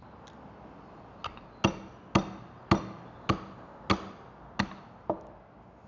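Marble pestle pounding coarse rock salt chunks in a marble mortar: about eight sharp strikes a little over half a second apart, each with a short ring, the loudest about one and a half seconds in.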